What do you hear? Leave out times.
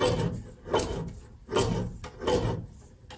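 Lever-arm guillotine paper cutter chopping a strip of swatch cards into small pieces.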